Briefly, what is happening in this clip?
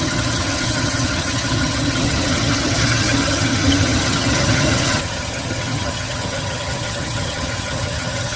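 Audi 3.6 FSI V6 engine idling steadily with its oil filler cap off, after a repair to its PCV (crankcase ventilation) system.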